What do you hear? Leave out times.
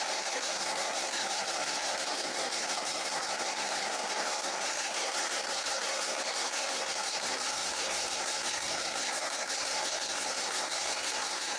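Automatic insertion machine applying sachet-packed small toys at about 340 a minute: a steady, rapid, even mechanical clatter.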